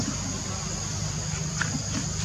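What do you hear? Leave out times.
Steady high-pitched insect chorus droning without a break, over a low steady rumble, with a few soft knocks scattered through.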